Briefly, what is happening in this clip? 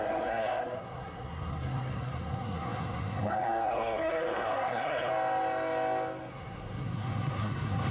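A GE ES44AH diesel-electric freight locomotive approaching: its GEVO V12 diesel engine rumbles low and steadily, growing louder.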